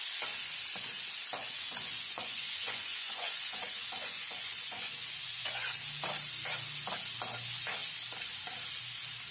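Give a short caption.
Diced pork frying with sautéed garlic in a hot wok, a loud steady sizzle.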